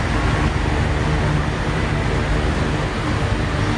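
Underbone motorcycle engine idling steadily during an emission running test.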